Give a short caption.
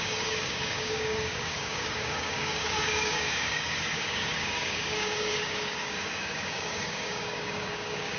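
Double-stack intermodal freight train's well cars rolling past at speed: a steady rushing roar of wheels on rail, with a faint whine that comes and goes.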